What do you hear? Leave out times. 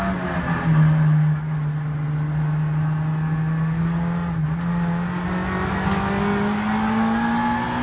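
A Peugeot 106's four-cylinder engine driven hard on a time-attack lap, heard from inside the cabin. The revs climb slowly and drop back again and again as the gears change.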